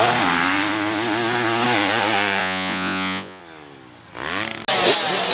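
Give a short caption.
Dirt bike engines revving on a motocross track, pitch climbing and falling with throttle and gear changes, one bike after another with abrupt cuts between them.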